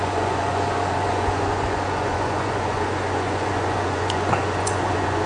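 Steady background hum and hiss in a small room, with two faint clicks near the end.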